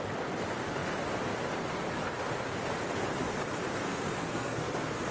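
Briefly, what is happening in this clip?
Whitewater rushing steadily as one even, unbroken wash of water noise.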